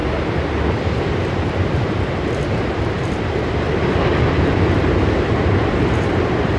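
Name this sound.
ocean surf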